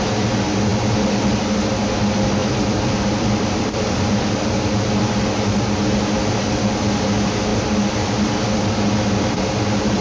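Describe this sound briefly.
Bizzozero Mica TC 1600 slitter-scorer with vacuum belt feeder running: a loud, steady machine hum over an even hiss, with no separate strokes or changes.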